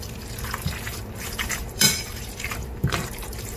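A metal spoon tossing marinated beef and onion in a glass bowl: quiet wet stirring, with a sharp clink of the spoon against the glass about one and a half seconds in and a fainter one about a second later.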